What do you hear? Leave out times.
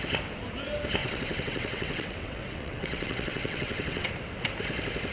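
Footsteps and the rustle of clothing and gear as someone moves outdoors, with a few short bird chirps high above.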